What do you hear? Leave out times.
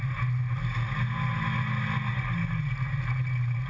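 Engine of a side-by-side utility vehicle driven along a rough forest dirt trail.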